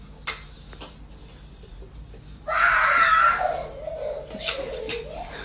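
A young child's high-pitched squeal about halfway through, loud and sliding down in pitch over a second or so, followed by more short vocal sounds. Before it come a few light clicks.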